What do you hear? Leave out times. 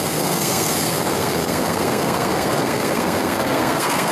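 Ford Sierra RS Cosworth race car's turbocharged four-cylinder engine running hard at racing speed, loud in the stripped-out cabin together with road and wind noise, with a few short sharp cracks along the way.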